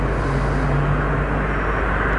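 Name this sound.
machinery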